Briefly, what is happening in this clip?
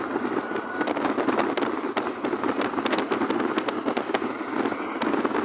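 Steady road and engine noise heard from inside a moving car.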